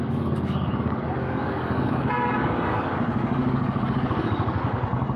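Street traffic: motorcycle and car engines running close by, with one short vehicle horn toot about two seconds in. An engine beats at a steady idle through the second half.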